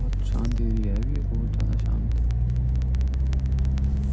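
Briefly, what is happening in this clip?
Car engine and road noise heard from inside the cabin while driving.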